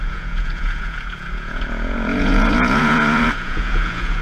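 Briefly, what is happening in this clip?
Motocross bike engine revving up and down as it is ridden around a dirt track, heard from an on-bike camera.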